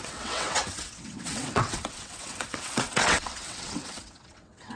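Rustling as an insulated grocery delivery bag is opened and its contents are handled, with sharp clatters about two seconds in and a louder double one about three seconds in.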